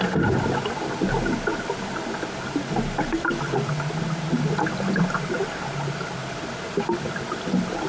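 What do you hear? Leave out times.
Underwater water noise inside a rotary screw trap's livebox: a steady churning hiss with a low rumble that swells and fades unevenly, broken by scattered knocks and clicks.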